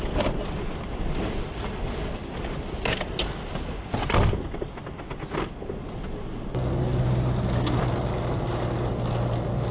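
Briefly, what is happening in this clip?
Clunks and knocks of someone getting into a vehicle.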